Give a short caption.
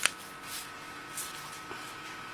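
Yu-Gi-Oh trading cards being handled: cards slid through the hand and laid down, with a few sharp card snaps spaced out over a quiet background and a faint steady high whine.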